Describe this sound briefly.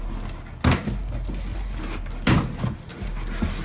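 Cardboard shipping box being cut open with a key and its flaps pulled back.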